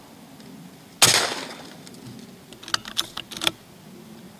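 A single air rifle shot about a second in, sharp with a brief tail. About two seconds later comes a quick run of four or five small sharp clicks.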